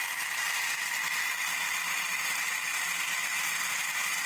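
Electric countertop blender running steadily, churning mango juice with ice in the jug. A steady high whine sits over the motor's noise.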